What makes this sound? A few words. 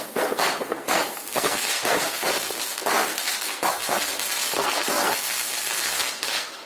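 firework battery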